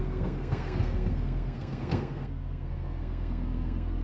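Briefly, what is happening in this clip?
Kubota skid steer loader's diesel engine running steadily, with several sharp clanks and scrapes as its forks roll up and shove a heavy strip of rubber floor belting.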